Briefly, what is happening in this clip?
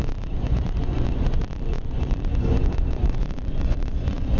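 Car driving at highway speed, heard from inside the cabin: a steady low rumble of engine and tyre noise.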